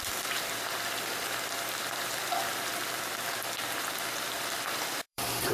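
Tempeh sticks sizzling steadily in hot coconut oil in a cast-iron skillet, with small scattered crackles. The sound cuts out for a moment near the end.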